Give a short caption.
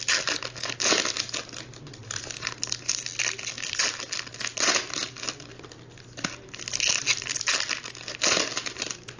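Foil wrappers of Topps Chrome baseball card packs crinkling and tearing as packs are ripped open one after another, in repeated uneven bursts.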